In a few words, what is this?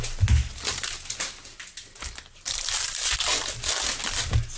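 card pack wrapper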